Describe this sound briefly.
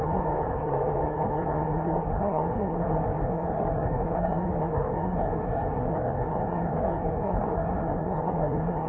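Sport motorcycle's engine running at a steady cruise, its pitch holding nearly even and creeping slowly upward, with steady wind rush from riding.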